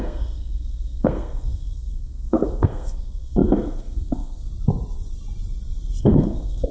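Irregular knocks and thumps, about a dozen over several seconds, over a steady low rumble inside a moving car's cabin.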